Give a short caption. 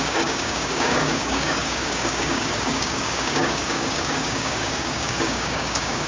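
Rain falling steadily onto leaves and onto standing water on the ground: a dense, even hiss of drops with many small, sharp drop hits scattered through it.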